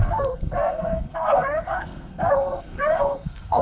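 A pack of rabbit hounds baying on a hot rabbit track, about seven short bays in a row with voices overlapping.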